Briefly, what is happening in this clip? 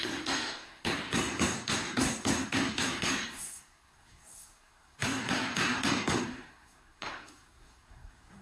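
Small hammer tapping rapidly around the edges of a wooden canvas frame to fit the canvas into it, in four runs of quick strokes with short pauses between them.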